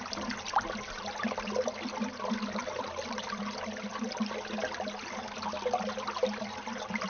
Differdange, Luxembourg - Water flowing
Into the underground ore mine, sound of water flowing in a tube.
16 April 2017